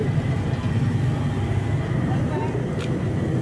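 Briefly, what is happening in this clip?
Steady roadside street noise: a constant low rumble of passing traffic.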